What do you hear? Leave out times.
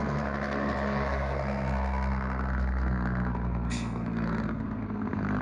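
Diesel engine of a custom straight-piped Peterbilt 379 running loud, its pitch rising and falling several times.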